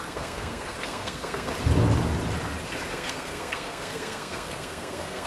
Pillauer Str., Berlin, Germany - Light July Rain and Birds in Courtyard
Recorded out the window on the third floor facing into the courtyard.
The courtyard is approximately 100sqm and has a big tree in the middle.
Recorded with a Zoom H5.
12 July 2018, ~15:00